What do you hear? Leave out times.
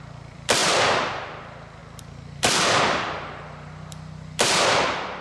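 Kel-Tec RDB bullpup rifle firing 5.56 NATO M193 55-grain FMJ rounds in slow, evenly paced semi-automatic fire.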